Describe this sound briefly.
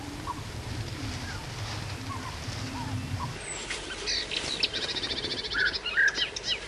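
Several birds calling, with many short high chirps over a lower, repeated note.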